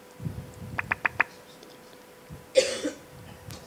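A single cough near the end, the loudest sound, after four quick, sharp clicks about a second in, over a faint steady hum.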